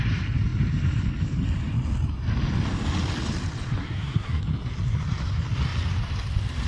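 Wind buffeting the microphone of a camera carried by a downhill skier, with the hiss of skis sliding on snow swelling and fading as the skier turns.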